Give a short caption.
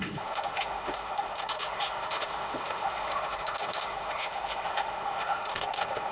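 Screws and a screwdriver clicking and clinking against a metal target face and a wooden case as the large mounting screws are put back in and driven home. The clicks come irregularly throughout.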